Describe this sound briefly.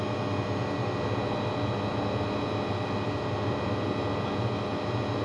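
MD500E helicopter with its Rolls-Royce 250-C20B turbine engine and rotor running steadily at flight power, heard from inside the cockpit while hovering low: a constant high whine over a dense low rumble.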